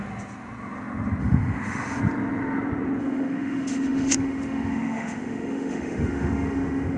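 A steady low motor hum that swells about half a second in and drops away near the end, with one sharp click about halfway through.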